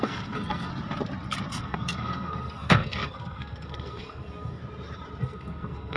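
Car running, heard from inside the cabin as a steady low rumble, with one sharp knock about three seconds in.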